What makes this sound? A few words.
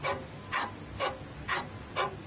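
clock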